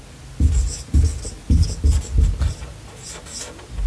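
Marker pen writing on a whiteboard: a faint run of short strokes, most of them in the first three seconds.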